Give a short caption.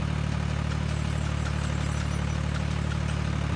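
Tractor engine running steadily as it drives through snow, heard from the seat.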